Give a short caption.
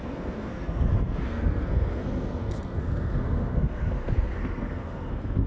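Wind buffeting the microphone of a camera carried on a moving bicycle.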